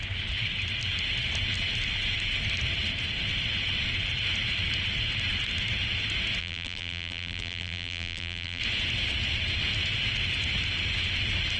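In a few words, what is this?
skis on snow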